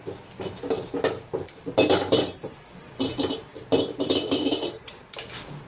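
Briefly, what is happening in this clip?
Metal tongs holding an oiled paper towel scraping and clicking against a carbon steel wok as oil is wiped over the pan's surface during seasoning. An irregular run of strokes.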